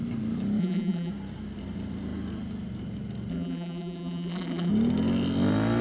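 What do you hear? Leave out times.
Dirt bike engine running steadily, heard from on board, revving up with rising pitch a few times.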